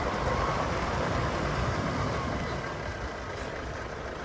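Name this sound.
truck engine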